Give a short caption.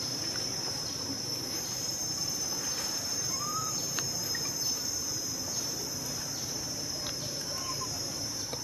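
Steady high-pitched drone of an insect chorus, shifting slightly in pitch a few times.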